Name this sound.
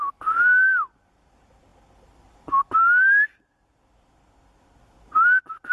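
human whistle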